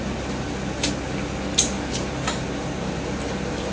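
A few faint, short clicks of eating by hand, chewing and fingers picking at food, over a steady low hum.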